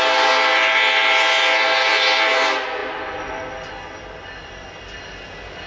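Train horn sounding one long multi-tone chord for about three seconds, then dropping off abruptly into a slowly fading tail.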